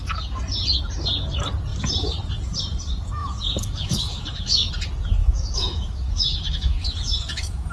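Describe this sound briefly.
Small birds chirping and singing throughout, over a low steady rumble.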